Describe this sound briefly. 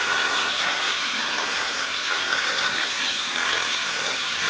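Handheld percussion massage gun running steadily with a high motor whine, its head pressed against the back of the thigh through denim jeans.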